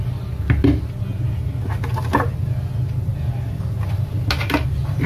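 Handling noise of hard plastic: a sharp click about a second in, a softer tap a little past two seconds, and a few quick clicks and rustles near the end as a plastic label maker, its character wheels and a clear plastic case are picked up and moved, over a steady low hum.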